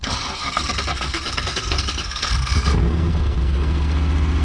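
A car engine running loud and hissy for a couple of seconds, then cut off abruptly, giving way to a deep, steady engine idle.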